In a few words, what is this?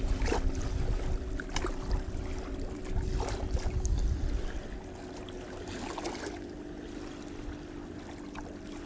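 wind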